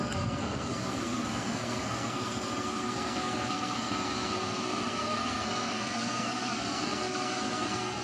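Floating crane's machinery running while it swings its loaded grab: a steady low mechanical hum with a thin whine on top.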